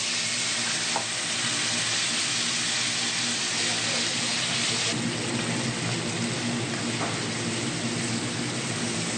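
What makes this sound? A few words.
frying food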